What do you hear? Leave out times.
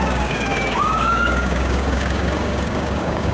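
Fire apparatus siren sliding slowly down in pitch.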